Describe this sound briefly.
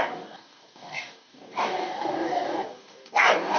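Small long-haired dog growling and barking: a sustained growl.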